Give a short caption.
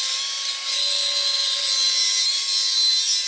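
Combination jointer-planer running with a steady motor and cutterhead whine. Its knives plane boards in two long passes of loud, hissy cutting noise.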